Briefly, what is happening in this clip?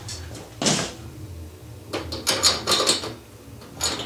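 Knocks and scrapes of a DeWalt benchtop table saw being handled and lowered onto a plywood base, its thin-walled steel tube frame bumping against the wood and the upright bolts.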